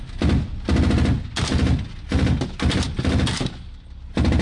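Automatic rifle fire in about seven short bursts of rapid shots, fired through the gun port of an armoured vehicle and heard from inside the cabin.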